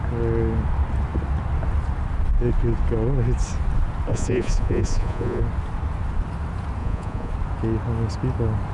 Centenary Park, Calgary, AB, Canada - queer spaces
“This is my Village” explores narratives associated with sites and processes of uneven spatial development in the East Village and environs. The recorded conversations consider the historical and future potential of the site, in relation to the larger development of the East Village in the city.